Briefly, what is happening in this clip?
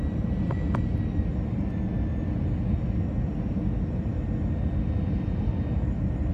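Steady cabin roar of an Airbus A318-111 on final approach, heard inside the cabin: engine and airflow noise from its CFM56 engines, with a faint high whine that wavers slightly in pitch.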